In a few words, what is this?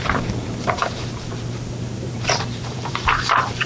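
paper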